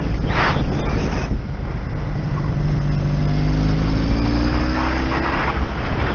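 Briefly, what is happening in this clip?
1985 Honda V65 Sabre's liquid-cooled V4 engine running under way.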